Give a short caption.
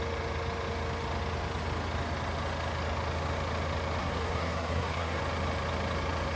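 DAF CF440 tractor unit's Paccar 440 bhp Euro 6 diesel engine idling steadily.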